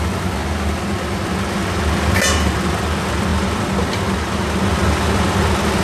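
A steel lid set down on a steel kadai with a single ringing clink about halfway through, over a steady low hum.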